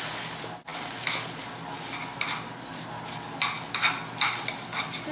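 Metal spoon stirring crisp rice cereal into melted marshmallow in a saucepan. The cereal crackles, and a run of scraping strokes comes every few tenths of a second.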